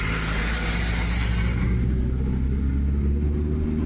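A motor vehicle engine running steadily, a low drone, with the rushing noise of road traffic fading away over the first couple of seconds.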